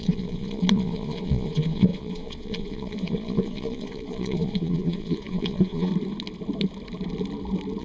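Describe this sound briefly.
Muffled underwater water noise from a camera held beneath the surface: a steady low sloshing and gurgling with scattered faint clicks.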